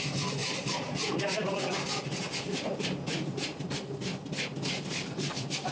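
Stainless-steel sweet-dough forming machine running: a steady motor hum under a rapid, even scraping clatter of about three or four strokes a second.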